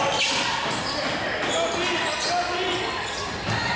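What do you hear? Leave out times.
Basketball being dribbled and bouncing on a hardwood gym floor during play, over overlapping shouts and talk from players and spectators in a large gym.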